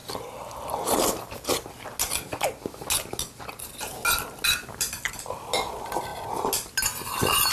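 Close-up eating sounds: a metal spoon clinking against a small metal bowl of rice in fish soup, with chewing in between.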